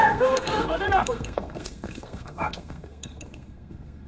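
Porcelain spoon and bowl clinking lightly, a scatter of small chinks and taps as someone eats, after voices in the first second.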